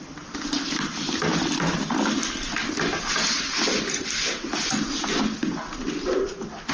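Handling noise of an SMK Typhoon full-face motorcycle helmet being turned over in the hands: rustling and scattered light taps and clicks from the shell and chin strap. There is one sharper knock right at the start.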